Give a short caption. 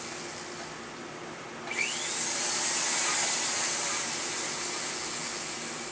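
Flex-shaft motor grinder running steadily.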